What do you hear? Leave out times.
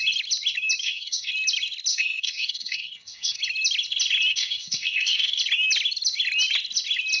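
Bird-lure recording of prenjak lumut and prenjak kepala merah (tailorbirds) calling.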